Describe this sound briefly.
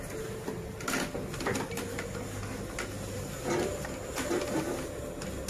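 Several sharp clicks and knocks from equipment being handled.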